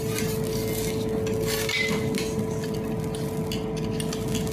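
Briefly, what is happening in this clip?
Seafood sizzling on a teppanyaki steel griddle, with a metal spatula, fork and knife clicking and scraping on the hot plate.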